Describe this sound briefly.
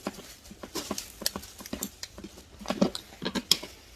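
Red snow crab shells being cracked and picked apart while eating: a string of short, irregular clicks and crackles.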